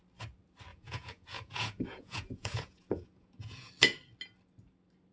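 A knife cutting through a large crisp red apple held in the hand: a run of short crunching cuts, about three a second, then a single sharp click with a brief ring a little after three and a half seconds in.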